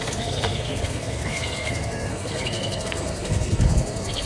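Open-air ambience: a steady low rumble of wind with a few faint bird chirps. A cluster of soft, low thumps comes about three and a half seconds in.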